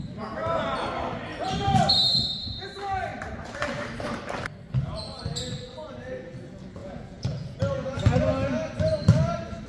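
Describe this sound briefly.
A basketball game on a hardwood gym floor: the ball bouncing and thudding, with voices of players and spectators echoing through the hall.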